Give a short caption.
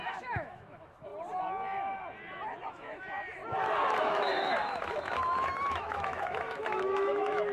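Voices shouting and calling out across a football pitch.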